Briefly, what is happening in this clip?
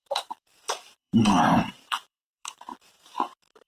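A person chewing a mouthful of grill sausage.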